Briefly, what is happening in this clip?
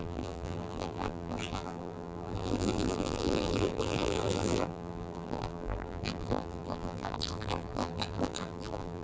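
Close-miked chewing of kimbap and spicy ramen: a steady run of short wet clicks and crunches as food is bitten and chewed.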